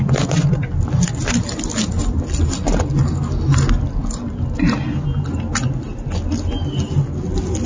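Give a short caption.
Maltese dog licking peanut butter off plastic wrap stretched over a canvas: a run of irregular, quick, wet licking and smacking clicks.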